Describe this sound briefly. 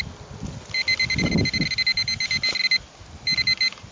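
Garrett handheld pinpointer sounding its high alarm tone as its probe is worked through loose soil to locate a buried target. The tone comes in long stretches broken by short gaps, with fast pulsing in places. Soil scraping and crunching runs underneath.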